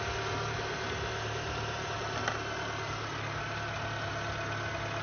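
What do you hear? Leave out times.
Renault Megane's 1.4-litre K4J 16-valve four-cylinder petrol engine idling steadily, with a few light clicks. The seller notes that the idle speed wanders.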